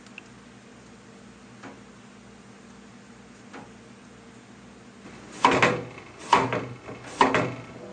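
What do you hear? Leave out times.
Kitchen knife slicing a cucumber on a wooden cutting board.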